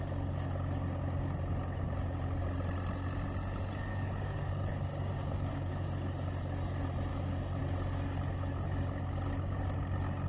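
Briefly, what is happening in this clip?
Tractor engine running steadily at an even speed as the tractor drives along, heard from the seat just behind its upright exhaust stack and muffler.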